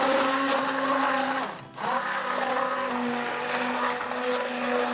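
Handheld immersion blender motor running in a pot of thick haleem, cutting out briefly about two seconds in and starting again.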